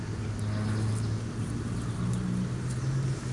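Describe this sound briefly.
Steady low hum of a distant motor.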